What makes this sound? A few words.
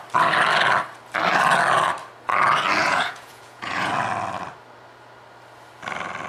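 dog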